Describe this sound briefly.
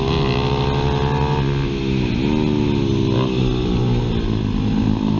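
Stock 140cc pit bike's single-cylinder engine heard from on board at race pace. Its pitch climbs under acceleration and drops back several times at gear changes and corner entries.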